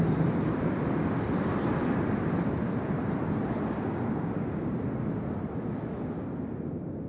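A steady, even rushing noise that fades slowly, with faint short high chirps scattered through it.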